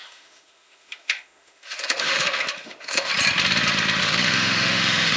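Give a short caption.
Cheap Honda-clone petrol water pump being pull-started.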